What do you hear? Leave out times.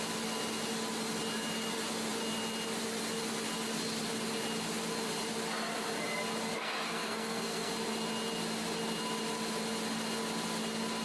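Gietart GW 1500 shot blasting line running.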